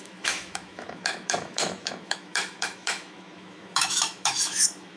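Metal spoon clinking against a ceramic serving bowl while stirring curd rice: a run of sharp clinks, about three to four a second, then a pause and a couple of longer scraping clinks about four seconds in.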